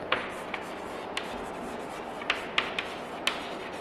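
Chalk writing on a chalkboard: faint scratches and short sharp taps of the chalk as letters are written, coming irregularly about six times.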